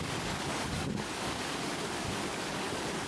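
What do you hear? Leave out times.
Ocean surf breaking against rocks and foaming through the gaps between boulders: a continuous rush of water with irregular surges.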